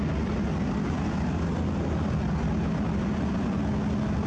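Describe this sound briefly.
Heavy diesel road-milling machinery and trucks running together in a loud, constant low drone under a steady roar.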